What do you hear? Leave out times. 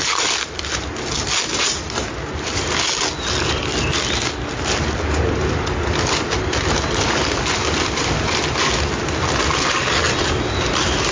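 Paper wrapping crinkling and rustling as it is pulled off a potted plant by hand, in irregular crackly bursts.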